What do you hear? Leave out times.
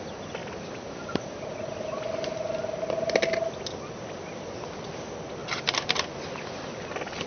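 Forest ambience.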